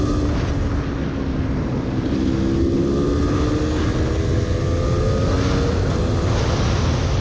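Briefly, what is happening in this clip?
GasGas EC300 two-stroke dirt-bike engine under way, its revs climbing and dropping repeatedly with throttle and gear changes.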